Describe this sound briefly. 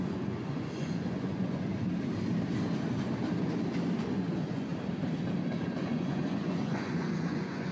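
Freight cars (covered hoppers, gondolas and tank cars) rolling steadily past over a grade crossing.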